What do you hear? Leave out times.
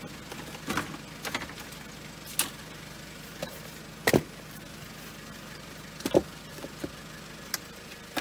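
Knocks and clunks of handling at a campervan's fold-out shelf: a portable gas stove is lifted off and a hinged plastic panel is moved. There are about ten separate knocks.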